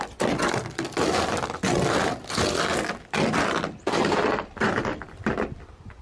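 Footsteps crunching through snow on a wooden deck, about two steps a second, slowing and stopping near the end.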